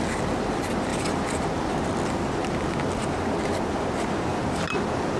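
Soft handling of a leather strip, with faint rustles and small clicks over a steady hiss, and one sharp click near the end.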